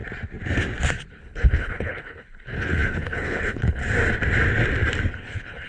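Wind buffeting an action camera's microphone on an exposed snowy ridge, gusty and uneven, with a sharp thump nearly one and a half seconds in.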